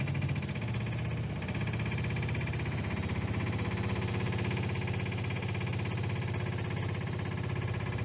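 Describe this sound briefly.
Small boat engine running steadily close by with a fast, even thudding.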